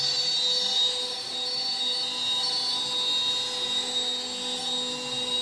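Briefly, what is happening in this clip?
CNC router spindle running at speed, its bit cutting curved grooves into a wooden sheet: a steady high-pitched whine that holds one pitch, over the rasp of the cut.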